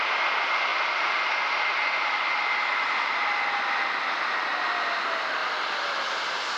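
The two Pratt & Whitney PW1500G geared turbofans of an Airbus A220-300 running as the airliner moves on the ground: a steady jet rush with a faint high whine. About halfway through, a lower tone slides down in pitch.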